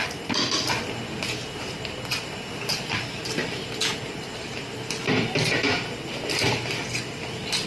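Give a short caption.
Mouth sounds of someone eating chicken feet adobo by hand: chewing, with scattered small clicks and knocks of fingers and food against a ceramic plate.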